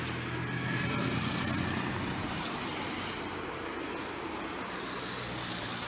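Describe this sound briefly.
A line of race team cars drives past close by, one after another, each with its engine running and tyres on the road.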